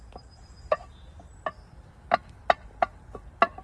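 Wooden spatula knocking and scraping against a stainless-steel frying pan while scrambled eggs are stirred, in irregular sharp taps about two a second.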